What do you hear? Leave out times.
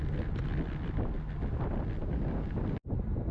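Wind buffeting the action camera's microphone on a moving road bike: a loud, steady rush heaviest in the low end.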